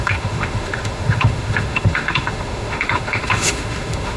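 Irregular light metal clicks and taps from handling the parts of a Penn 12/0 Senator trolling reel as its side plate is brought onto the frame, with a quick cluster of clicks about three seconds in.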